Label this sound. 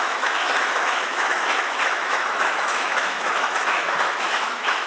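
audience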